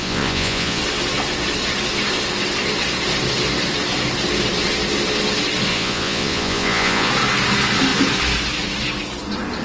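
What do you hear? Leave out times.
Syil X7 CNC vertical mill drilling under flood coolant.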